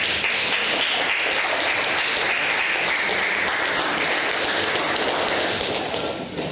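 Audience applauding in a hall: dense clapping that starts suddenly just after the start and dies away near the end.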